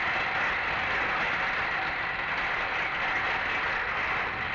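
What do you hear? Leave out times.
Shopping cart being pushed over parking-lot asphalt, a loud steady rattle of its wheels and wire frame.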